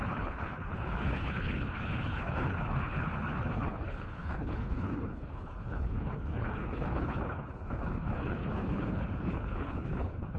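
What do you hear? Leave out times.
Rushing wind buffeting the camera microphone of a downhill skier at speed, with ski edges scraping over packed, tracked-out snow.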